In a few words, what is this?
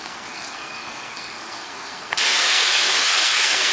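goose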